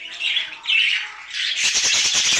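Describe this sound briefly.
A flock of budgerigars chattering and chirping without a break, many high calls overlapping, growing denser in a few louder stretches.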